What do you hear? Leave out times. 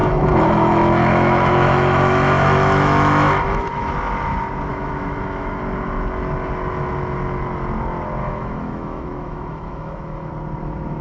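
A 2015 Mustang GT's 5.0-litre V8 heard from inside the cabin: it runs steadily at part throttle.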